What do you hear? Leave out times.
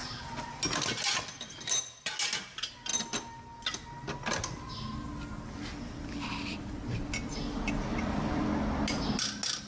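A sharpened screwdriver scraping and picking old bushing glue out of the keyway of a cast-iron Bridgeport variable-speed motor disc: short metal-on-metal scrapes and ticks.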